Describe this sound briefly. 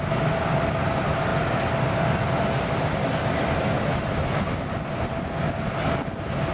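Several EMD MP15 switcher locomotives passing slowly under load, their two-stroke diesel engines giving a heavy steady drone.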